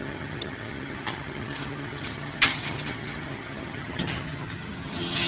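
Maidaid Halcyon D1000 pass-through dishwasher humming steadily, with a sharp click about two and a half seconds in. A little over three and a half seconds in, a motor starts with a thump and a lower steady hum, and a hiss of water spray begins near the end as the wash cycle gets going.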